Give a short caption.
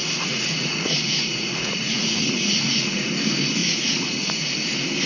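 Night-time chorus of crickets and other insects: a steady, high trilling with a gentle pulse, with a few faint knocks under it.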